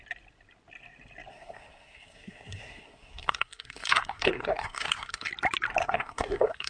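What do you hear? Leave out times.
Water gurgling and sloshing around an underwater camera just below the surface, with scattered small clicks.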